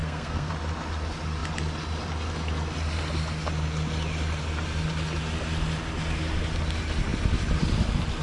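Steady low hum of a Minn Kota Terrova electric trolling motor holding a small skiff in place. Wind gusts rumble on the microphone from about seven seconds in.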